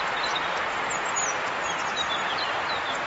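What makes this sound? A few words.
wind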